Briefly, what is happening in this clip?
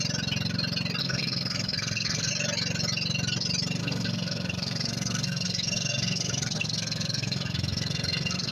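Small outrigger fishing boat's engine running steadily under way, a constant low drone with a continuous hiss of wind and water over it.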